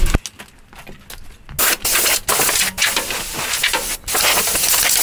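Uneven rustling and scraping close to the microphone, with small clicks: clothing brushing against and handling the recording phone. It starts about two seconds in and cuts off abruptly at the end.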